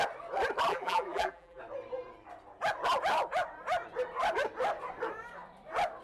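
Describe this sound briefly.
Many dogs barking and yipping over one another, loud and almost nonstop.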